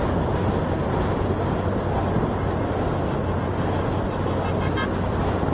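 Steady engine and road noise heard from inside a moving 4x4's cabin, with a constant low hum, as a convoy of Land Rovers drives past the other way. A few short horn toots come about four and a half seconds in.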